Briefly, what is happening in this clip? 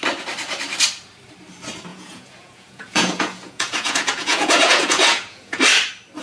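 A hand file rasping over the cut edges of steel cable tray in runs of repeated strokes with short pauses, deburring the cuts.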